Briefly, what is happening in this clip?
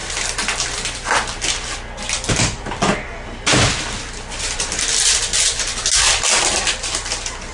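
Trading card packs and cards being handled: scattered crisp crinkles and sharp clicks, irregularly spaced.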